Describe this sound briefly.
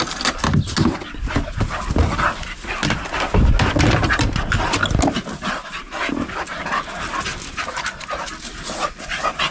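A dog panting close by, with scattered clicks and rustles.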